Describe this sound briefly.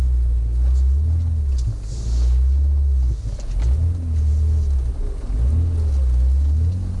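Honda Ridgeline's V6 engine heard from inside the cab, its pitch rising and falling again and again as the truck creeps along a rutted dirt trail, over a low rumble.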